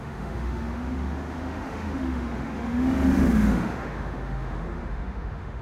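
A car driving past on the street, its engine note wavering up and down under a swelling tyre hiss that peaks about three and a half seconds in, then fades.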